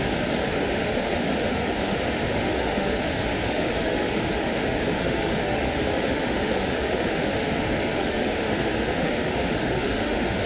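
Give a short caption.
Steady sleep noise: an even, unchanging hiss that never varies in level and has no droplets, clicks or rhythm in it.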